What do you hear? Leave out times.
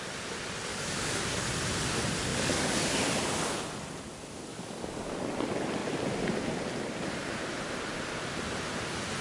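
Small sea waves breaking and washing up a sandy beach, the surf swelling and falling back.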